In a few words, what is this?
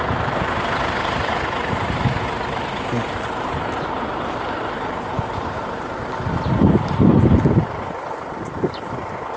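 vehicle engine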